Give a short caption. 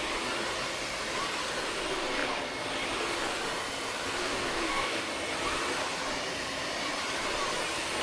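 Roborock Flexi Pro cordless wet-and-dry vacuum running steadily while its cleaning head is pushed across a woven rug: an even rushing noise over a steady motor hum.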